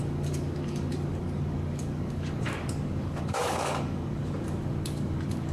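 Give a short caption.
Small masses from a weight set clicking and clinking in the hands as they are sorted.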